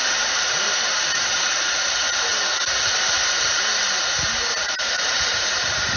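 FS Gr 640 steam locomotive standing still and venting steam from the top of its boiler: a steady, loud hiss.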